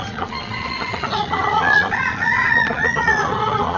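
Village chickens (ayam kampung) clucking and calling, with a rooster crowing in a long call about halfway through.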